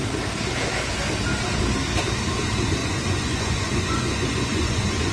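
Steady rushing noise of a glassworking torch flame burning at the bench, with one faint click about two seconds in.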